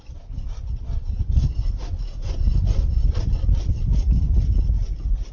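Rapid, irregular scraping strokes over a heavy low wind rumble on the microphone.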